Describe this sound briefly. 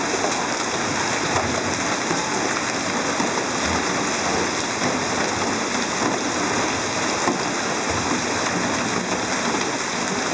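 Heavy hailstorm: hailstones mixed with rain falling densely and steadily on the street, a continuous patter of many small impacts.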